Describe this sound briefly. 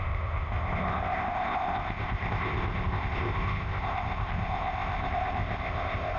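Mini-dwarf dirt-track race car engine heard from inside the cockpit while lapping.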